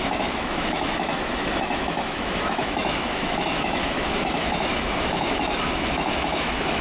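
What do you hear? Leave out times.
Freight train passing through, a continuous rail rumble.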